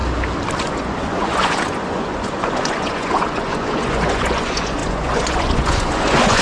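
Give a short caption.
Steady rush of river water with gusts of wind buffeting the microphone.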